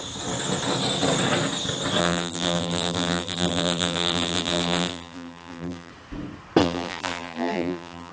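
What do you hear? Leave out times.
Handheld butane blowtorch burning with a steady hiss that has a high whistle in it, passed over wet acrylic pour paint to pop air bubbles and bring up cells.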